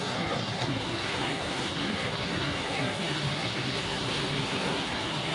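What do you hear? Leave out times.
Boeing 737 airliner's jet engines running at taxi power: a steady, loud rush with a high whine.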